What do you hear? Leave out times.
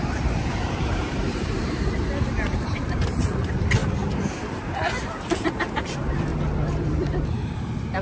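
Steady low rumble of outdoor background noise, with indistinct voices of people around now and then.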